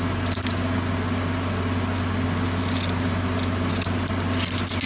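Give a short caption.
Small scissors snipping through white cardstock.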